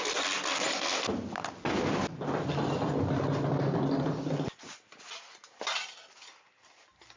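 Power saw cutting an OSB panel: a dense rattling cut for about two seconds, then a steadier motor hum that stops about four seconds in, followed by light clinks and knocks.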